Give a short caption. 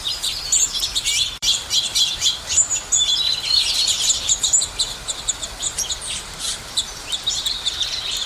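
A flock of house finches chirping continuously in high, quick notes.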